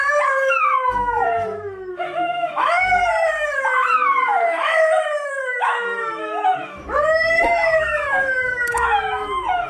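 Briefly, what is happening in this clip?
A man and two dogs, a yellow Labrador and a brown poodle, howling together. Long howls, each sliding down in pitch, come one after another and overlap.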